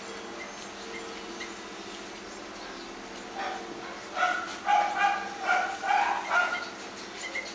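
A quick series of short pitched animal calls, about three a second, starting about halfway through, over a steady low hum.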